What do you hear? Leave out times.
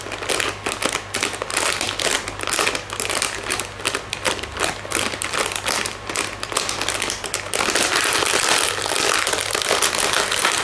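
Plastic being crinkled and crumpled by hand, dense crackling in long runs broken by short pauses.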